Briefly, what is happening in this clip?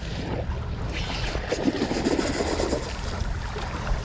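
Wind buffeting the camera microphone over small waves lapping at the shoreline.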